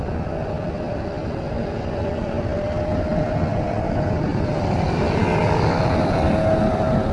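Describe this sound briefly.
Continuous road-traffic noise of cars, trucks and motorcycles.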